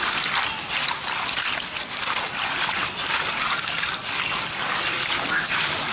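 Hands swishing and lifting red spinach leaves in a metal bowl of water: irregular splashing and sloshing as the leaves are washed.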